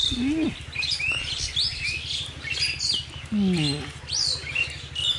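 Small birds chirping and calling over and over, with a few short low voice sounds and a steady low hum underneath.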